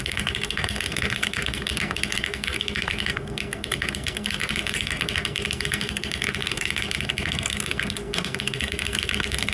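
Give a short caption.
Typing on a Monokei x TGR Tomo mechanical keyboard with hand-lubed Geon (Tecsee) Clear long-pole switches in an aluminum plate, with no foams. The sound is rather high pitched and is picked up close by a condenser mic. A few separate key presses come first.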